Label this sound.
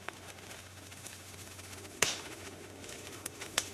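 plastic bag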